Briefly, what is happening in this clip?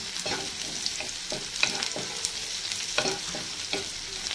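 Chopped onion, green chilli, garlic and ginger sizzling in hot oil in a non-stick pan, being fried until brown, while a wooden spatula stirs and scrapes them with frequent irregular scraping clicks over the steady sizzle.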